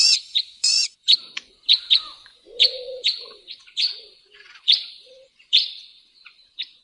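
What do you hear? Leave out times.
Juvenile common cuckoo calling.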